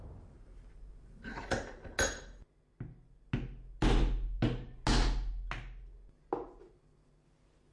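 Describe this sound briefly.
Sharp knocks of blows working an old wooden chisel handle loose from the rusty tang clamped in a bench vise, partly struck through a wooden block set against the handle's ferrule. Scattered single knocks come first.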